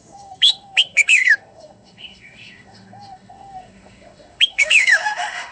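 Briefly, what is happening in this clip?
Caged red-whiskered bulbul singing.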